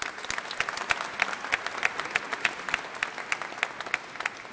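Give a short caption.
Audience applauding, with a few sharp claps from someone close by standing out above the rest.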